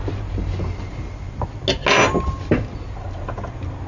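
A few small clicks and taps from hands handling the small parts of a disassembled smartphone, the loudest a short sharp click about two seconds in.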